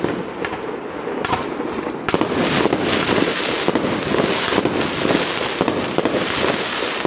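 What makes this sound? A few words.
fireworks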